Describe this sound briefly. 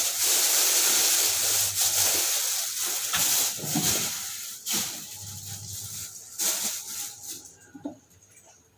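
Rustling and handling noise of clothes being moved about, with scattered small clicks and knocks.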